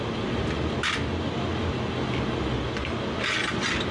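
A few short scrapes: one about a second in and two close together near the end, from hand work on the steering box mounting bolts at the truck's frame rail. They sit over a steady low background rumble.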